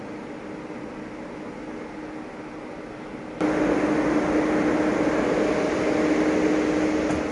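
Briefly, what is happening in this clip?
Steady mechanical hum of a passenger train carriage.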